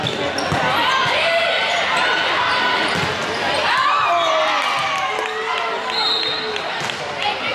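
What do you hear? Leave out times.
Indoor volleyball play in a large, echoing gym.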